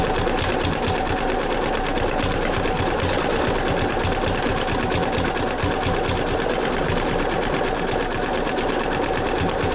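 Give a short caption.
Sewing machine running steadily, stitching coils of fabric-covered rope together as the side of a rope bowl is built up, with a fast even needle rhythm over a constant motor hum.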